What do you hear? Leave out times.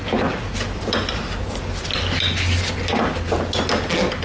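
Irregular small metallic clicks and rubbing as a hand tool turns the damper rod guide, threading it into a 2014 Suzuki GSX-R750 front fork tube.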